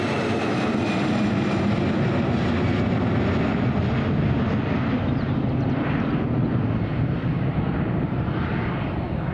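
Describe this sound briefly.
Airbus A320's twin jet engines at take-off power as it lifts off and passes overhead.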